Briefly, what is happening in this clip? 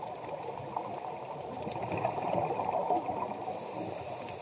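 Scuba diver's regulator breathing, heard underwater through the camera housing.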